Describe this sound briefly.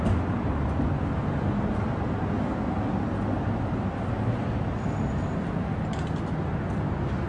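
Steady street traffic noise with vehicle engines running and a low hum, plus a few faint clicks.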